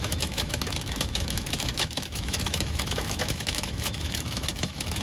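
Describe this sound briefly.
Inside a moving car.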